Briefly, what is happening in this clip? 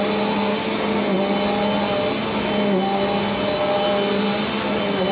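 Bissell upright vacuum cleaner running steadily on carpet.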